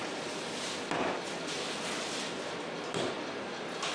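A mass of bread dough slapped down hard onto a floured work table twice, about two seconds apart, in slap-and-fold kneading. This is the last stage of kneading, which works air into the dough.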